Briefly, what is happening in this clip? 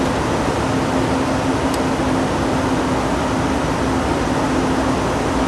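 Aircraft cockpit noise in flight: a steady rush of engine and airflow with an unchanging low hum running through it.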